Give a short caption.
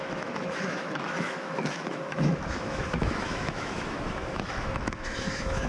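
Ice hockey play on the ice: skates scraping and carving, with sharp clacks of sticks and puck, over a steady faint hum.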